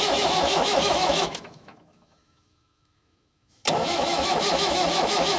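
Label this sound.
starter motor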